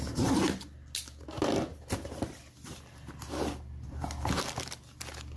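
Cardboard box being opened by hand, then clear plastic zip bags of parts handled inside it: irregular scrapes, taps and crinkling, loudest about one and a half seconds in.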